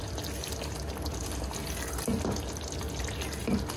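Wooden spatula stirring thick kofta-and-potato curry in a pan, with four short knocks of the spatula against the pan, two about halfway through and two near the end. A steady low hum sits underneath.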